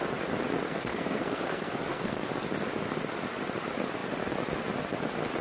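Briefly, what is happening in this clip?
Heavy downpour: steady, dense rain falling on roofs and leaves.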